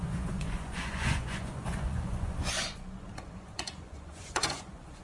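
A few light taps and clicks of things handled on a hard countertop, over a low steady hum that fades out about two and a half seconds in.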